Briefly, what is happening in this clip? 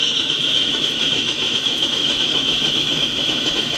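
Double-stack container train's cars rolling steadily past, a continuous rumble of wheels on rail with a steady high-pitched hiss over it, heard through a live webcam's audio played back from a screen.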